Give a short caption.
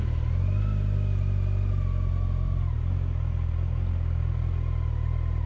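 Kawasaki Ninja 1000SX's inline-four engine running while under way.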